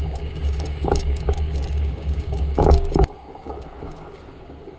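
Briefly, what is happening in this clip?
Fishing kayak being hauled over a concrete launch ramp and dock boards.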